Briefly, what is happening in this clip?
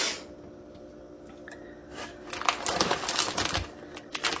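Plastic packaging crinkling and clicking as a bagged clamshell of wax melts is handled and lifted out of a box of packing peanuts.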